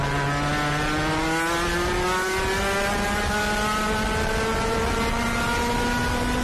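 IAME KA100 100cc two-stroke kart engine accelerating, its pitch rising slowly and steadily for several seconds. A lower steady engine drone fades out about two seconds in.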